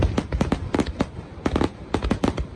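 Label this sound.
fireworks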